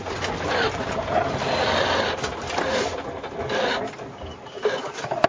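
Small sailboat's inboard engine running with a rattly mechanical clatter, then shut down with the stop pull beneath the engine panel. It cuts out suddenly near the end.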